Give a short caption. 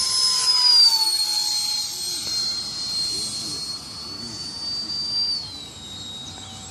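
70 mm electric ducted fan of a radio-controlled MiG-15 jet model whining in flight. Its high pitch steps down and back up with throttle changes.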